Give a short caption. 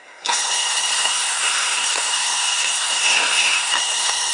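Power drill boring a pocket hole through a pocket-hole jig into plywood.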